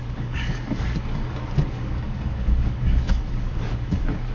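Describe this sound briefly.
Rustling and scattered knocks from hands working at a car's rear seat and its clips.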